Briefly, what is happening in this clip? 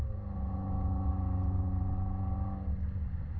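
2018 Subaru WRX's turbocharged flat-four breathing through a Nameless axle-back exhaust, heard from inside the cabin while driving.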